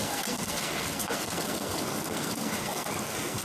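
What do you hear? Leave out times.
Food sizzling on a hot griddle, with a spatula or tongs clicking and scraping against the metal many times.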